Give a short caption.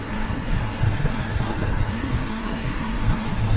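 The twin rear-mounted General Electric CF34 turbofans of a Bombardier CRJ regional jet run at taxi power as it rolls past.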